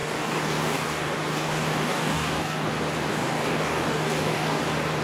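Motorboat engine running steadily with a low hum, over the rush of water and wind.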